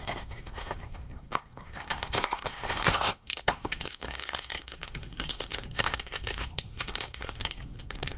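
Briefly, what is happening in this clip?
Crinkling and tearing of a small collectible's packaging, pulled at by hand in repeated tugs with short pauses; the packaging has no tear notch, so it is hard to rip open.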